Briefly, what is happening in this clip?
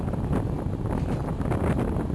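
Passenger train under way, heard from its last car: a steady rumble of wheels rolling on the rails, with wind noise on the microphone.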